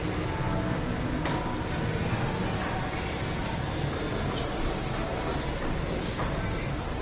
南門市場, Changhua City - Walking in the market
Walking in the market
Changhua City, Changhua County, Taiwan, 19 January 2017, ~09:00